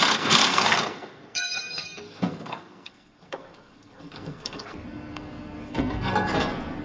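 Clanking and scraping of rusty truck parts being worked loose and handled during disassembly, including a heavy steel bumper dragged near the end, with a brief ringing tone about one and a half seconds in.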